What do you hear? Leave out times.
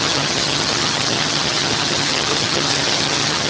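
Steady rain: an even hiss with small irregular ticks of drops, unchanging throughout.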